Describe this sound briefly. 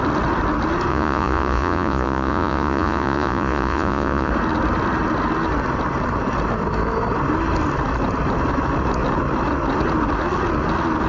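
Autocross buggy's Kawasaki ER-6 parallel-twin engine running hard at race pace, heard from the cockpit.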